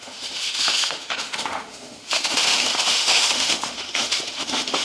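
Mountain bike ridden hard through flat dirt corners, its tyres crunching and sliding over the trail. There are two surges of crackly hiss, and the second is longer.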